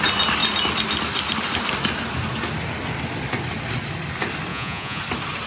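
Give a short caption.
Battery-powered Plarail toy trains running on plastic track.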